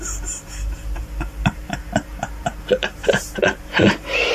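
About a dozen light clicks and knocks at irregular intervals, more of them in the second half, over a faint steady low hum.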